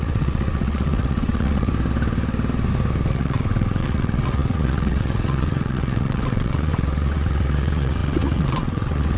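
Hero Xpulse 200's single-cylinder four-stroke engine running steadily as the motorcycle is ridden over a rough, stony trail, with wind noise and a few scattered knocks and clatters.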